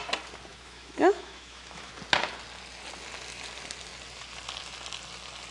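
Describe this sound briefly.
Bell peppers and mushrooms sautéing in olive oil in a frying pan, a faint steady sizzle with fine crackles.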